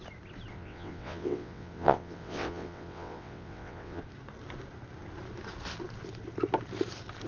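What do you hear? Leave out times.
A person moving around and handling a parked dirt bike: scattered light knocks, clicks and rustles.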